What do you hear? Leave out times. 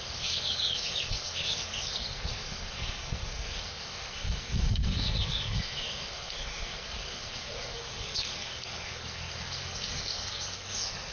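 House sparrows chirping, a steady scatter of short high chirps over a low background rumble.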